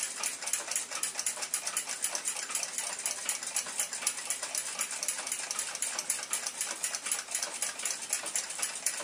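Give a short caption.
Rapid, even ticking of a running Ansonia clock movement, freshly cleaned and oiled.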